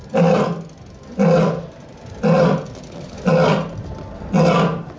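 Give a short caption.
Lion roaring: a few long, deep drawn-out roars.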